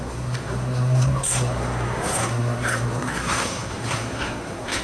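Mouth chewing flaky puff pastry from a custard tart: soft crisp crackles and a few sharper crunches. A low steady hum sits underneath and fades out about three seconds in.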